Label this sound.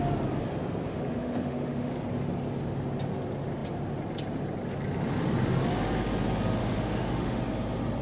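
tractor engine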